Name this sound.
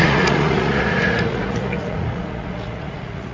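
dome light bulb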